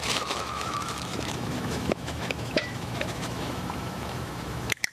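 Steady outdoor background noise with a low hum and scattered small clicks, with a short dip and a couple of sharp clicks about four and a half seconds in.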